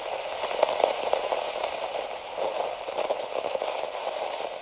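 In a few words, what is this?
static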